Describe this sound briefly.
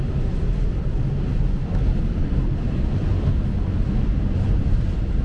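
Inside a JR Shikoku KiHa 54 diesel railcar under way: a steady low rumble of the diesel engine and the wheels on the rails.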